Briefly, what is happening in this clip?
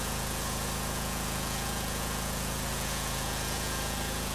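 Steel Green sprayer-spreader's Vanguard 21 hp V-twin engine running steadily at a constant speed.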